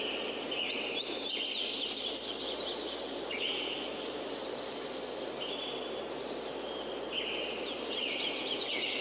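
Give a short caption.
Birds singing and calling in repeated short phrases over a steady rushing background noise.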